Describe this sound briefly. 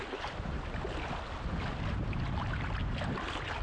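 Wind buffeting the microphone over the wash and slosh of shallow surf water, a steady rumbling noise with no distinct events.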